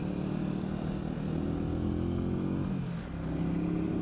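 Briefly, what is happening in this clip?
Italika DT 125 motorcycle's single-cylinder four-stroke engine running on the road, its pitch climbing and dropping several times as the throttle opens and closes.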